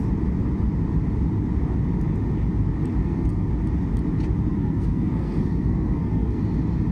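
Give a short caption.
Steady low roar of an airliner's engines and rushing air heard inside the passenger cabin on the descent to landing, with a faint steady tone above it.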